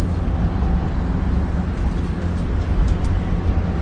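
Small dinghy outboard motor running steadily under load, a low even drone as it tows a grounded sailboat off the bottom.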